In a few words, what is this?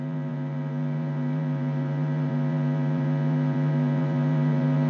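electrical hum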